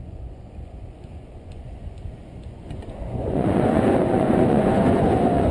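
Wind rushing over an action camera's microphone in paraglider flight: a low rumble that swells to a much louder rush about three seconds in, with a faint wavering whistle in it.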